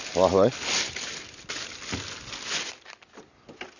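Black plastic bin bag crinkling and rustling as a hand rummages through it inside a plastic wheelie bin, stopping about three seconds in.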